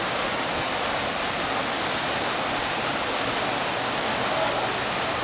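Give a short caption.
Water from an artificial rock waterfall pouring steadily into a swimming pool: a constant rushing splash.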